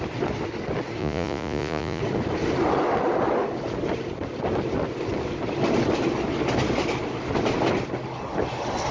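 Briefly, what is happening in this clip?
Thai passenger train running along the track, heard from inside a moving carriage: a steady rumble with the wheels clattering over rail joints.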